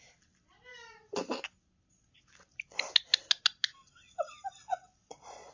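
Cockatiel calling and chattering: a short rising call, then a brief harsh squawk. About three seconds in comes a quick run of sharp clicking notes, followed by a few short chirps.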